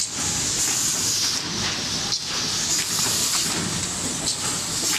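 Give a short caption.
Automatic rigid box making line running.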